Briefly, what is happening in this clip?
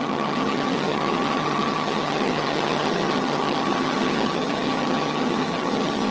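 Pelton-wheel water turbine and its generator running at speed: a steady machine noise with a high whine and a lower hum over a dense rush.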